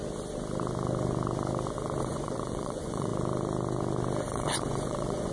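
Domestic tabby cat purring steadily while being stroked on the head, the purr swelling and easing every couple of seconds. A single sharp click about four and a half seconds in.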